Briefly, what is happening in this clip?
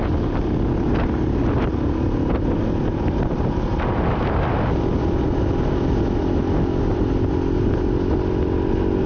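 Motorcycle engine running under way, with wind rumble on the microphone.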